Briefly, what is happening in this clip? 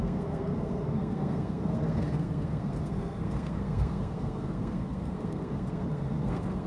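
Steady cabin noise inside an Airbus A319 taxiing after landing: a low rumble with the engines running at idle.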